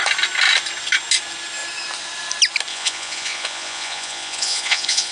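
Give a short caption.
Irregular sharp plastic clicks and snaps as mechanical keyboard switches and keycaps are pressed into place, coming in clusters, with a faint steady hum underneath.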